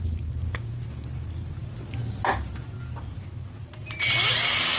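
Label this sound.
electric drill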